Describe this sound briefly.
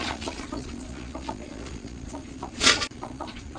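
Hens clucking, with a steel perforated ladle clinking and scraping against the frying pan and strainer bowl as fried banana chips are lifted out of the oil.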